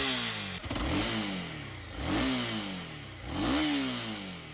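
Honda CB300R's 286 cc single-cylinder DOHC engine blipped four times at standstill in neutral, each rev rising sharply and falling back toward idle, to show off its exhaust note.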